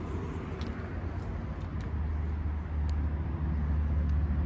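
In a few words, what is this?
car engine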